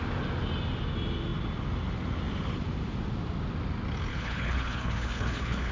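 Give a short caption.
Motorcycle riding through dense city traffic: steady engine and road noise with vehicle horns honking around it.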